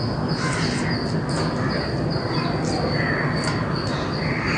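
Wooden spatula softly scraping and tapping as it spreads cooked rice across a steel plate, over a steady low hum.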